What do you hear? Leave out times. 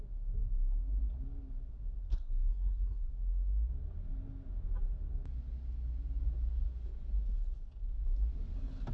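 Jeep engine running low and steady under load as it crawls up a rocky trail, with a deep rumble and scattered sharp knocks and clunks from the tyres and underbody meeting rock.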